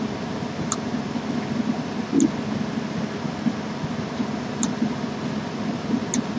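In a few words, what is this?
computer mouse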